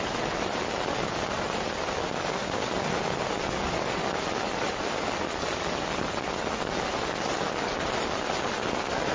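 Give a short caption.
Heavy rain falling steadily, drops splashing on a plastic bucket lid.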